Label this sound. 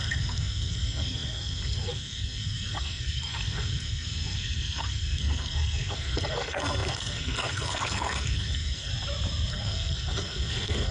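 water splashing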